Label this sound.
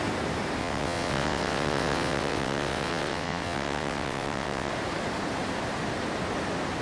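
ocean waves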